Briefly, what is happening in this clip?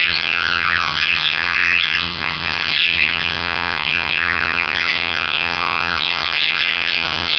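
Several budgerigars chattering: a continuous warble of quick, overlapping chirps.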